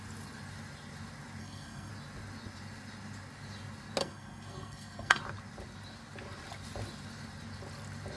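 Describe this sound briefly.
Scattered clinks and knocks of a cooking spoon against a metal soup pot.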